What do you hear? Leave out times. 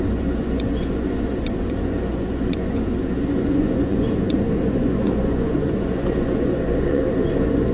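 Passenger train cars rolling past: a steady low rumble of wheels on rail, with a sharp click now and then.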